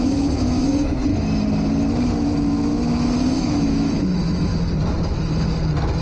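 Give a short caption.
Rally car engine heard from inside the cockpit at stage pace, revs rising and falling through gear changes and corners.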